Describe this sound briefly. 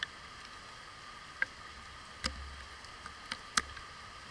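Raindrops striking the camera's waterproof housing: irregular sharp taps and ticks, some with a dull thud, heard from inside the case, over a steady hiss of rain.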